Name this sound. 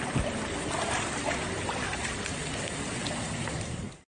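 water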